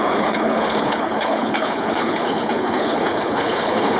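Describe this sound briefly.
Slow freight train of tank cars and steel coil cars rolling past at close range: a steady rumble of wheels on rail with frequent sharp clicks and clacks over the track.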